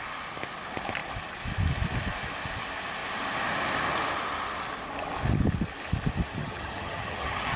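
A row of lake fountain jets rushing and spraying onto the water: a steady hiss that swells in the middle. Wind gusts buffet the microphone with low rumbles about two-thirds of the way through.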